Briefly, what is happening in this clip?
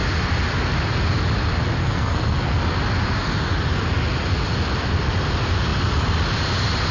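Aerojet Rocketdyne RS-25 liquid-hydrogen/liquid-oxygen rocket engine firing during a ground hot-fire test. It makes a loud, steady rushing noise with a deep rumble underneath, holding at an even level throughout.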